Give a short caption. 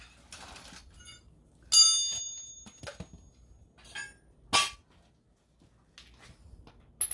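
Metal tools and sockets being set down and handled on a concrete floor.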